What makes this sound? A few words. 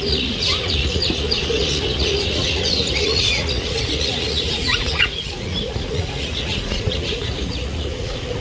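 birds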